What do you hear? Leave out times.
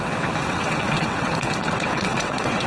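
A metal spoon stirring rice, chicken and shrimp in a steel canteen cup.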